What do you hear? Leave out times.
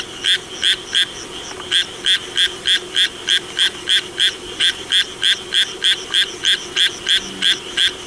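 Japanese tree frog (Hyla japonica) calling.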